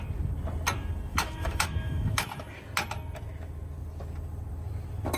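Irregular sharp metal clinks and knocks from tools and parts being handled at a truck's wheel hub, heard over a steady low hum.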